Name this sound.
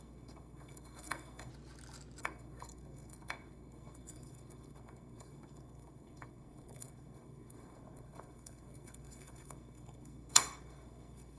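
handling noise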